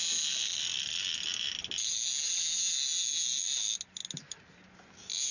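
Fishing reel's drag buzzing steadily as a hooked striped bass pulls line off against it, in long runs broken by a short lull about one and a half seconds in and a longer pause of over a second later on.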